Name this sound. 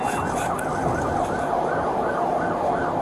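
police siren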